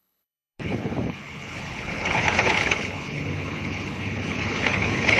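Road traffic noise heard from a moving vehicle, with wind on the microphone and a low engine hum. It starts suddenly about a second in, after a moment of silence.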